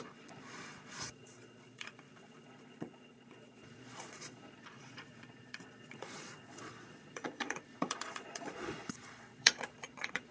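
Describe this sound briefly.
Lego bricks being handled and pressed together: scattered sharp plastic clicks and small clatters at irregular intervals, over a faint steady hum.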